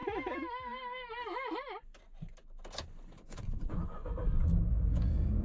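A man's drawn-out laugh with a wavering pitch for about two seconds, then after a short pause a click. From about three seconds in, a Nissan van's engine and road rumble rise steadily as the van drives off.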